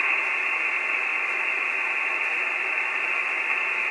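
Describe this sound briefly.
Receiver hiss from an Icom IC-9700 transceiver's speaker, tuned to the satellite downlink near 145.678 MHz with no station audible: a steady hiss with nothing above the receiver's passband.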